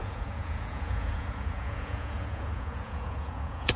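Spade digging into wet, clayey soil over a steady low rumble, with one sharp click near the end.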